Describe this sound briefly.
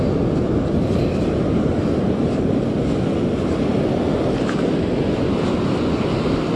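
Ocean surf breaking and washing around the shallows in a steady rushing wash, with wind on the microphone.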